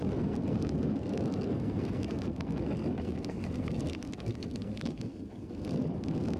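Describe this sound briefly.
Wind buffeting the microphone: a low rush that swells and dips in gusts.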